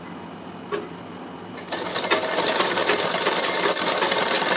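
Sewing machine starting up about one and a half seconds in and running steadily at speed, stitching gota lace trim onto cotton fabric.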